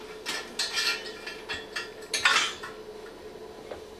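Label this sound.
clinking objects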